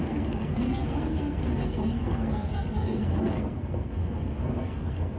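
Car driving, heard from inside the cabin: a steady low engine and road rumble, with faint voices under it.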